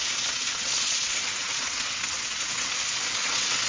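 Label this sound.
knife; frying pan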